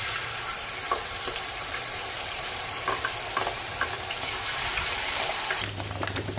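Flour-battered basa fish pieces sizzling in hot oil in a frying pan as more pieces are dropped in, with a few light clicks. The sizzling falls away about five and a half seconds in, leaving a low hum.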